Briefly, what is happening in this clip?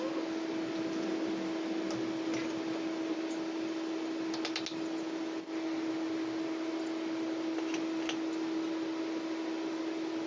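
Steady whirring machine hum holding one pitch.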